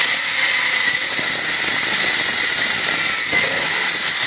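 Power drill running a hole saw through a plywood van floor: a loud, steady cutting noise under the motor's high whine. The whine rises just after a second in, dips about three and a half seconds in, and falls away as the drill winds down near the end.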